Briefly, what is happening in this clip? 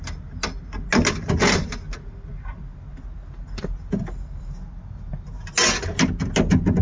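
A new metal window frame being worked into a Fiat 126 Bis door opening by hand: irregular clicks, taps and knocks of metal on metal, with a few sharper knocks spread through.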